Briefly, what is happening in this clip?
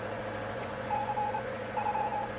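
A boat engine runs with a steady drone.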